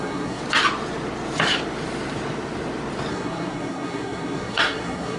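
A kitchen knife cutting through tomatoes on a wooden cutting board, the blade knocking on the board three times over a steady low background noise.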